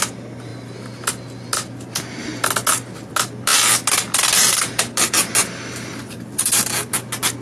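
Adhesive strips being peeled off the metal back edge of an iMac LCD panel: a series of short tearing rips, the longest about three and a half seconds in, with quieter gaps of hand handling between them.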